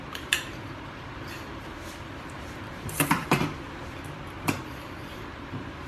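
Steel spoon and stainless steel bowl clinking as the bowl is stirred and handled on a kitchen counter: a single clink, a quick run of about three, then one more.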